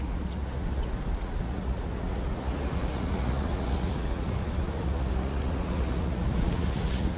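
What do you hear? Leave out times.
Ocean swell surging and washing against the rocks below, with wind buffeting the microphone.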